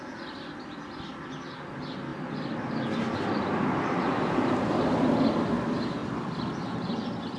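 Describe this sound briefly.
Garden birds chirping and singing on and off.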